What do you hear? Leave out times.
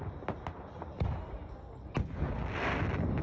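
Aerial fireworks display.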